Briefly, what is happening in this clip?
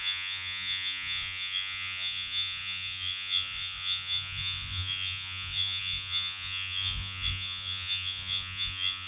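A night chorus of frogs calling.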